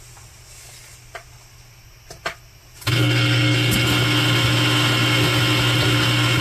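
Small water pump of an electrospray aeroponics system switching on suddenly about two and a half seconds in and running with a steady hum, the cycle timer's short on-burst that feeds water to the spray needle. A few faint ticks come before it starts.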